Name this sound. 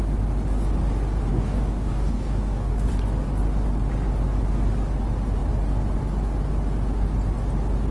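room noise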